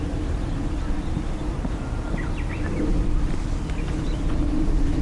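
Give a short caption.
Wind rumbling and buffeting on the microphone, with footsteps on the hill trail and a few faint, short bird chirps.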